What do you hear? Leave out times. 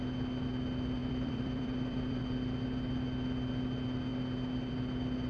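Rotorway kit helicopter in flight, heard from inside the cockpit: engine and rotor drive running steadily with a constant low drone and a thin high whine.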